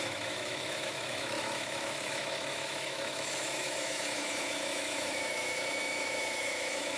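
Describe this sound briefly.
Electric drill driving a homemade wood lathe, with an abrasive sanding belt on a bow held against the spinning wooden spindle: a steady motor whir over the hiss of sanding.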